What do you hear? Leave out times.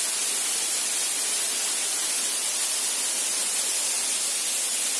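Waterfall: the steady rush of falling water pouring into the pool.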